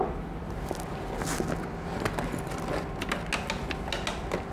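A mug set down on a table with a knock just after the start, then a run of small clicks and knocks as a hand rummages among objects in a bag, busiest around the fourth second.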